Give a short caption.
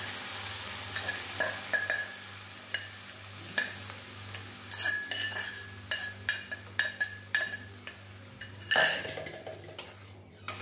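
Boiled chickpeas tipped from an aluminium pressure cooker into a hot kadai of onion-tomato masala, sizzling, while a metal spatula scrapes and knocks against the cooker and the pan.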